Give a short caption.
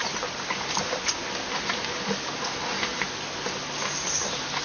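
Downy woodpecker pecking at a birch-log feeder: faint, irregular taps, with scattered short high chirps.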